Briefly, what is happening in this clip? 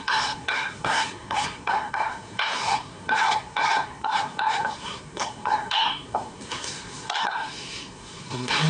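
Wooden spoon scraping and knocking against a non-stick frying pan as minced-meat sauce is scraped out into a ceramic baking dish.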